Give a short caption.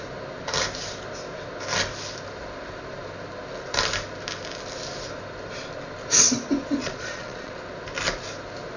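Small knife peeling and cutting an onion on a cutting board.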